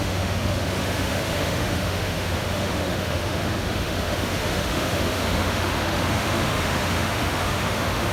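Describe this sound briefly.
Steady wash of ocean surf breaking on the beach, an even rushing noise with a faint low hum underneath.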